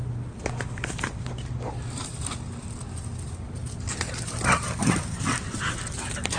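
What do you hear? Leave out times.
Two boxer dogs playing rough: heavy panting in irregular bursts, with occasional whines and short barks.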